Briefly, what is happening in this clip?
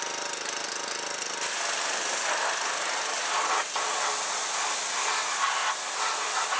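Pressure washer running steadily, its high-pressure water jet hissing as it sprays the soaped mower deck.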